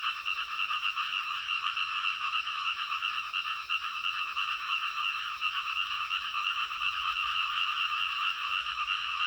Frogs chirping, Early morning
Zoom H2n MS+XY